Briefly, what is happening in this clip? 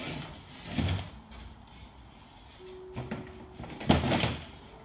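Large stretched canvases being handled and set against an easel: a series of wooden knocks and thumps with some scraping.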